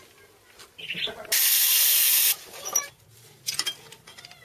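A loud hiss lasting about a second, then a scatter of light clicks and taps of metal tools being handled against steel tubing on a workshop floor.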